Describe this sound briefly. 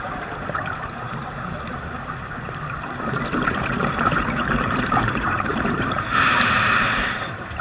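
Scuba diver breathing through a demand regulator underwater.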